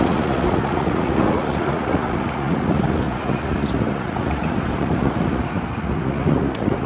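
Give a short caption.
A tram approaching and passing close by.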